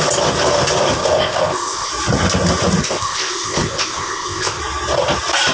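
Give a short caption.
Steady rushing roar of a commercial kitchen's burner and ventilation, with a metal spatula clacking and scraping in a wok as crab is stir-fried.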